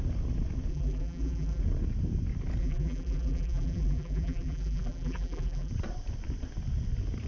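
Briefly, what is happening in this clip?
Wind buffeting the microphone over the rumble of a Norco mountain bike's tyres on a dry dirt trail at speed, with many small rattles and knocks from the bike over rough ground.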